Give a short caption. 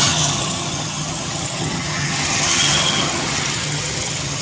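Street traffic heard from a moving becak: motor scooters and cars passing, over a steady rumble of road noise.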